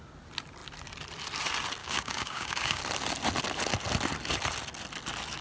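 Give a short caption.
Thin white tissue wrapping paper crinkling and rustling as hands unwrap a small toy.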